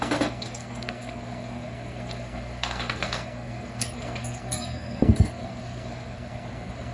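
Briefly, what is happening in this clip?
Scattered small metal clicks and clinks of hex wrenches and bolts as a chainsaw is taken apart on a workbench.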